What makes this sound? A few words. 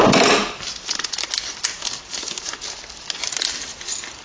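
plastic bag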